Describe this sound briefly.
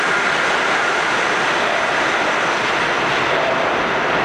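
New York City subway train running past the platform: a loud, steady noise of wheels on rail that holds throughout.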